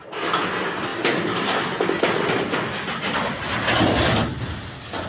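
Loud rumbling and clattering from things shaken during a strong earthquake, full of sharp knocks, swelling about half a second in and heaviest around four seconds in before easing off near the end.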